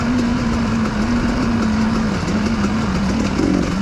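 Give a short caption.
Dirt bike engine running under way, its pitch rising and falling with the throttle.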